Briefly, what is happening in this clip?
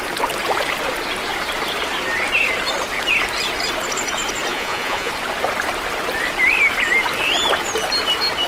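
Stream running steadily, with short bird chirps scattered through it.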